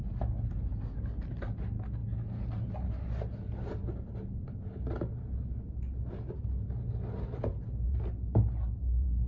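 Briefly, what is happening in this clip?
Handling of a kraft cardboard mailer box: rustling of the wrapped contents, the flaps folded down and the lid pressed shut.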